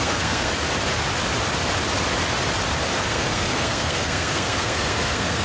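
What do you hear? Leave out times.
Small mountain waterfall and cascades pouring over rock: a steady, full rushing hiss of falling water.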